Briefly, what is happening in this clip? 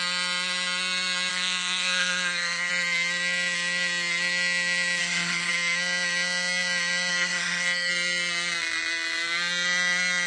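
Cox .049 two-stroke glow engine on a control-line model plane running steadily.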